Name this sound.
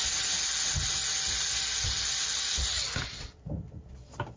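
electric screwdriver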